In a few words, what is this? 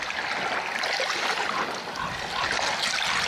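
water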